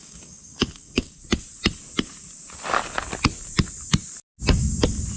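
Hammer driving a metal tent peg into stony ground: a run of sharp, even strikes, about three a second, that breaks off twice briefly. A steady high insect drone runs underneath.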